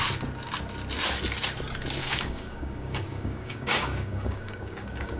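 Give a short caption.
Trading-card pack wrappers crinkling and tearing as packs of baseball cards are ripped open.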